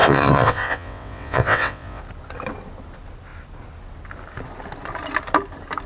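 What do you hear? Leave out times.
A hand pick striking stones and packed earth in a dig hole.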